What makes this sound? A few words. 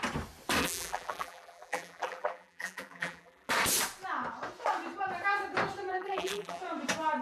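nail gun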